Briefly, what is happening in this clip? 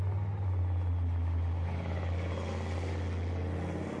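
Leopard 1-based armoured bridge-layer driving past through mud.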